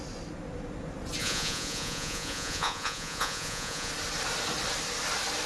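Diced lean meat frying in hot oil in a wok: a steady sizzle that starts suddenly about a second in as the meat hits the oil, with three quick clinks of the metal ladle against the wok as it is stirred.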